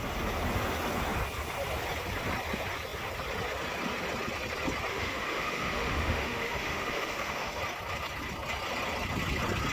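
Semi-truck diesel engine idling steadily, with gusts of wind buffeting the microphone.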